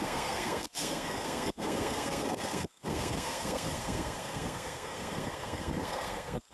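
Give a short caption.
Triaxle dump truck's diesel engine running while a load of half-inch crushed stone slides out of the raised body.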